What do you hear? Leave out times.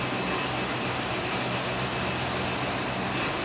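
Heecon transporter running steadily while pulling out rockwool slabs: a constant, loud machine drone with a steady low hum under it.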